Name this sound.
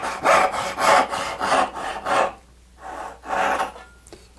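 hand saw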